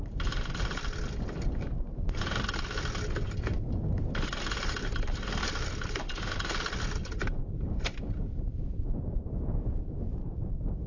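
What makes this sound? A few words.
recoil starter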